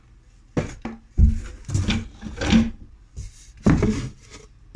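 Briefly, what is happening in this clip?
Unfinished wooden beehive panels handled and pulled out of a cardboard box.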